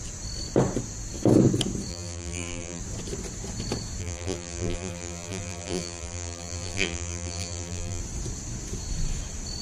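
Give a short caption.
Scattered metal clicks and clinks from the cast-iron governor bracket of a 1926 Fairbanks Morse Model Z engine being worked loose with a flathead screwdriver.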